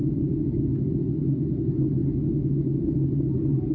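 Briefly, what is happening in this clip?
Boeing 757-300 airliner cabin noise in flight: a steady, loud low rumble of engines and airflow with a constant low hum.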